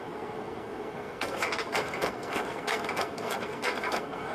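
Kodak Carousel 760H slide projector changing slides: a rapid run of mechanical clicks and clacks from the slide-change mechanism and tray, lasting about three seconds and starting about one and a half seconds in. Under it runs the steady hum of the projector's cooling fan.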